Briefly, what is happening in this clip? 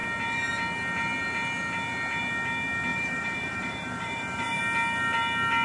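Passenger cars of a steam excursion train rolling through a grade crossing. The crossing's warning bell rings steadily over the rumble of the wheels.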